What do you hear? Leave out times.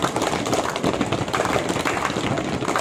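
Many sharp, irregular claps and foot stamps over steady crowd noise, from a scout troop's yel-yel routine.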